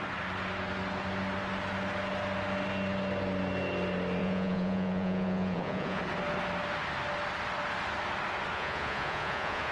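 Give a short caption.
Loud steady roar of jet airliners and road traffic close to the runway approach.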